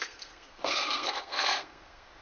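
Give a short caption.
Paper slips rustling in a plastic bowl as they are shuffled and one is picked out, in three short bursts of rustling.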